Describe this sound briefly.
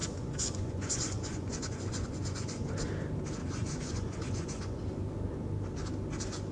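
Red permanent marker writing on paper.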